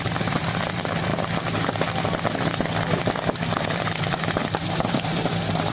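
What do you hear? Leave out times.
Dense, continuous crackling and popping of a bush fire burning through dry vegetation, over a steady low engine drone.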